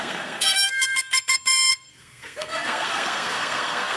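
Harmonica blown in a quick run of short, honking chord blasts lasting about a second and a half, then cutting off sharply; it sounds like one of them little clown cars. Audience laughter comes before the blasts and swells again after them.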